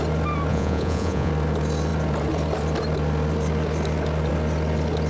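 Case 1845C skid steer's diesel engine running at a steady speed, working the hydraulics of a backhoe attachment as the bucket digs and lifts out of the dirt.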